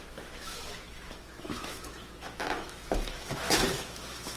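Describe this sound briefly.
Cardboard shipping box being opened by hand: the taped top cut and the flaps pulled apart.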